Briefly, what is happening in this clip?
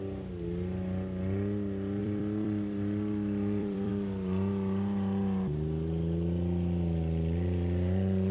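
Small engine of a lifted Japanese mini truck revving, its pitch rising and falling repeatedly as it drives off-road.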